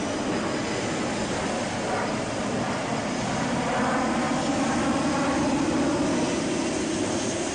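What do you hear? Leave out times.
Twin-engine F/A-18 fighter jet taxiing.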